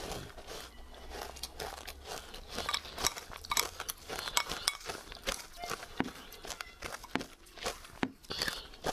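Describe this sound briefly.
Close-miked crunching and chewing of soft, powdery ice coated in matcha powder: a dense run of small crisp crackles.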